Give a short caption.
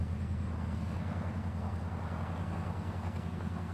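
1978 Chevy K30 pickup's engine running steadily as the truck drives off, loaded with a camper.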